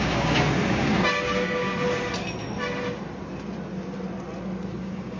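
A vehicle horn honks twice, a long honk then a short one, as a vehicle passes, its noise swelling to a peak about half a second in; a steady low hum remains afterwards.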